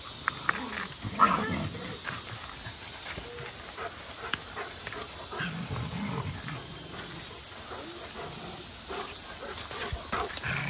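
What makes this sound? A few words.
dog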